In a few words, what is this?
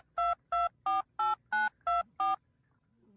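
phone keypad tones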